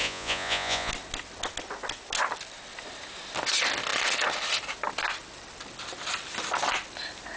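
Paper notebook being handled with its pages flipped: a quick run of light clicks and taps, then several bursts of paper rustling as pages turn.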